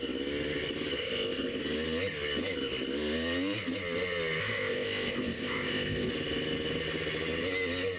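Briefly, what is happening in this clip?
Kawasaki KDX200 two-stroke dirt bike engine revving up and down as it is ridden, heard through a helmet camera.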